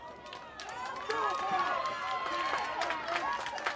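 Spectators at a youth football game shouting and cheering, many voices at once, swelling about a second in as a ball carrier breaks into the open on a long run.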